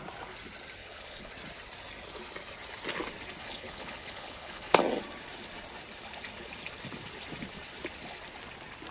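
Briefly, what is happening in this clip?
Hot broth trickling and dripping off a skimmer ladle as boiled dough sheets are lifted out of a steaming pot. A few sharp knocks sound over it.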